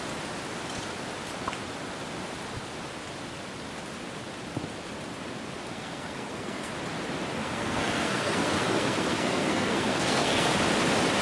Gusts of wind in the ruins of the castle of Emblève in Aywaille, Belgium. It's winter, it's raining and some dead trees are creaking in the background.